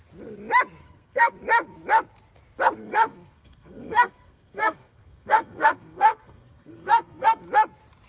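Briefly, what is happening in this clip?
A Boston Terrier gives three long, wavering, high-pitched cries. After a short pause, German shepherds bark in quick runs of short, sharp barks.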